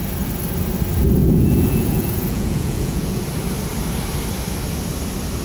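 A low rumble of thunder swelling up about a second in and fading over the next second, over a steady low storm noise.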